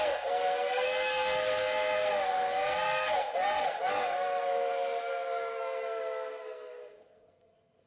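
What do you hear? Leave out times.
Steam whistles of Shay geared steam locomotives, several tones sounding together.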